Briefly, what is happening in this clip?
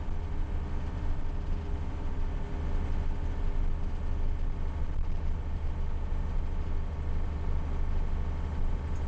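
Mercedes-Benz Unimog 1300 L's six-cylinder diesel engine running steadily under load as the truck drives along a gravel track, heard from inside the cab as a heavy, low engine drone.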